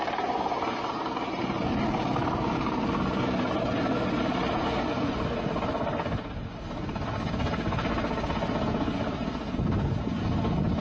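Helicopter flying low at a distance, its rotor and engine heard as a steady, dense chopping noise that dips briefly about six and a half seconds in and grows louder about nine and a half seconds in.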